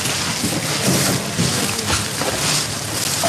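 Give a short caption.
A plastic bag crinkling and rustling as shrimp are scooped into it with a small plastic basket, with a few light knocks of the plastic basket.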